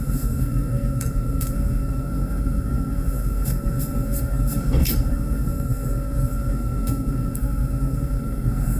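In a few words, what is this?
room tone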